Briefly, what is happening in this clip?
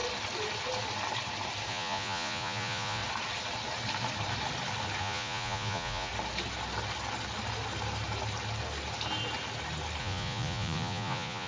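Chicken intestines and meat frying in hot oil in a wok: a steady sizzle, with a few light clicks of a metal spatula against the pan.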